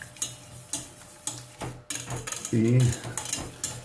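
Wire whisk beating a cream and egg-yolk mixture in a stainless steel saucepan, the wires clicking and scraping against the pan in a string of light, irregular clicks. A short bit of speech comes in near the three-second mark.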